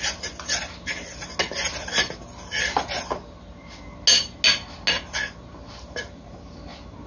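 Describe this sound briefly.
A ceramic soup spoon clinks and scrapes against a ceramic bowl in many quick, irregular taps while stirring cornstarch and water into a slurry.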